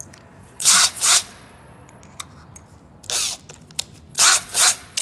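Makita cordless hammer drill's keyless chuck being loosened and tightened by hand while changing bits: six short ratcheting bursts, a pair about a second in, then four more close together near the end.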